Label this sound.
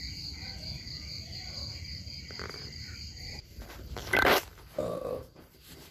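cricket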